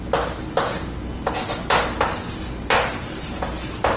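Chalk writing on a chalkboard: a series of short scratches and taps as a word and arrow are drawn, the strongest about two and three seconds in.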